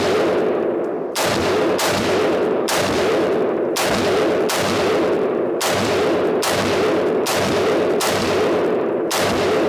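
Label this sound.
rifle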